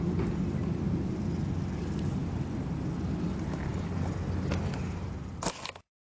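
Steady low background rumble with a few faint clicks, and a sharper click just before the end.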